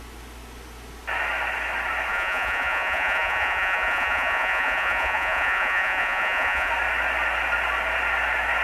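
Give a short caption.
VARA HF modem data signal from a ham radio receiver during a Winlink message transfer.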